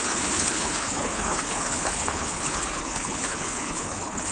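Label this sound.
traffic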